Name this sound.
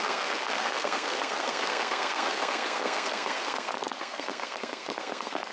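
rain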